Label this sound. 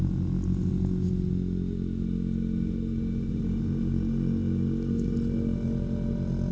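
drone music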